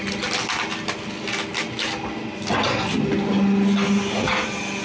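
The motor of a log-splitting machine running with a steady hum, growing louder about three seconds in, with irregular clicks and knocks.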